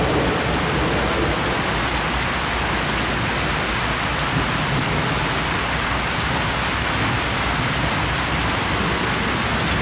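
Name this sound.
rain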